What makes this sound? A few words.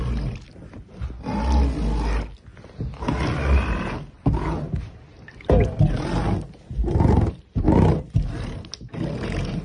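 scraper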